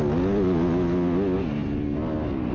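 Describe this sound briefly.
Several motocross bikes racing, their engines overlapping and revving up and down as they accelerate, shift and back off around the track.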